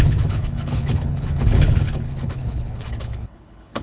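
Motorhome driving, a loud low engine-and-road rumble with scattered rattles, cutting off abruptly about three and a half seconds in. A single sharp click follows near the end.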